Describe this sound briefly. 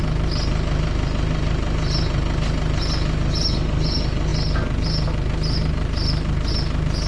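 An engine or motor running steadily with an even low hum.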